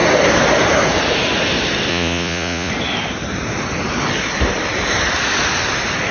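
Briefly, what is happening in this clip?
Ocean surf breaking and washing onto a beach.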